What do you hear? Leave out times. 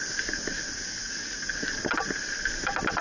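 Mountain bike rolling fast down a dirt forest trail, heard from a camera on the handlebars: a steady whirring hiss from the moving bike, broken by repeated bursts of rattling and clatter as the bike jolts over bumps and roots.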